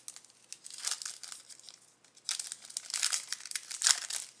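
Foil wrapper of a Panini Select football card pack being torn open and crinkled by hand, in irregular bursts of rustling that are loudest in the second half.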